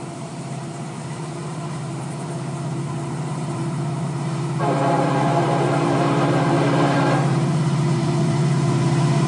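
Diesel freight locomotive approaching, its low engine rumble growing steadily louder. Its air horn sounds one long chord about halfway through, and a second long blast starts near the end: the opening of the horn signal for the grade crossing.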